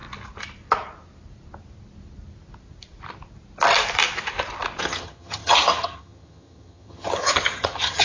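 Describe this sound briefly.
A hard plastic toy phone being handled and pried at: four bursts of plastic rattling and clattering.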